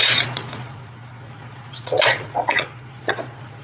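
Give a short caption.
A deck of tarot cards being shuffled by hand, in about six short rustling bursts with pauses between.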